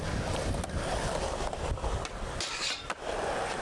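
Skateboard wheels rolling on a concrete skatepark floor, a steady grinding rumble, with a couple of sharp clacks from the board, the sharpest about three seconds in.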